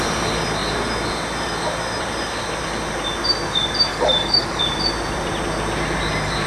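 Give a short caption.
Birds chirping in short repeated phrases over the low hum of an MK45 narrow-gauge diesel locomotive with a Caterpillar C15 engine, moving slowly with its carriages.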